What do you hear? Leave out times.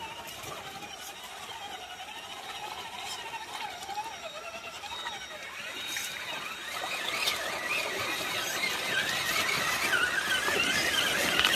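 Whine of an RC Traxxas Summit truck's electric motor and geared drivetrain, its pitch wavering up and down with the throttle.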